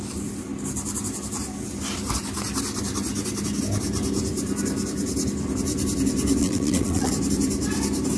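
Coloured pencil scratching across drawing paper in steady shading strokes, slowly growing louder.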